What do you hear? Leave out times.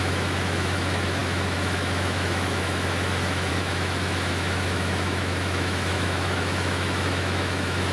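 Truck-mounted borewell drilling rig running steadily while drilling, its engine and air compressor giving a loud, unchanging low drone.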